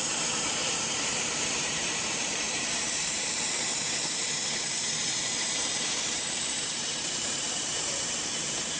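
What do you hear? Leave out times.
CNC laser cutter cutting 10 mm steel plate: a steady hiss of the assist-gas jet blowing through the cut.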